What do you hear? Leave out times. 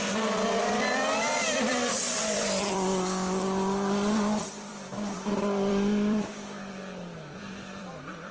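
Hillclimb race car engine at full throttle, its pitch climbing and dropping back sharply several times as it runs up through the gears.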